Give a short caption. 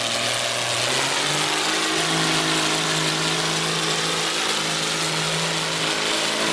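Farmall 560 tractor's engine running hard under load as it pulls a weight-transfer sled, with a loud roar over the engine note.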